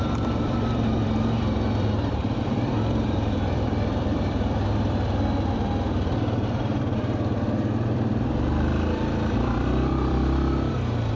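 2019 Yamaha Kodiak 700 ATV's single-cylinder four-stroke engine running steadily under way at trail speed, heard from the rider's seat. Its note shifts briefly about eight and a half to ten and a half seconds in.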